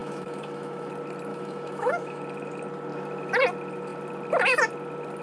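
A cat meowing: four short meows with sliding pitch, about a second apart, starting about two seconds in.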